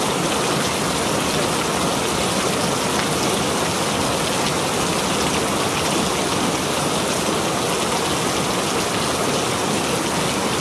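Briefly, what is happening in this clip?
Steady rain falling, an even hiss of countless drops with no let-up.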